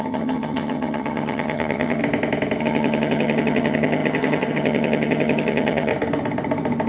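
Small gas-fired Stirling engine generator running with a fast, even mechanical clatter and a steady hum. It grows louder through the middle and fades toward the end, as the load of the capacitor it is charging drags the engine down toward a stall.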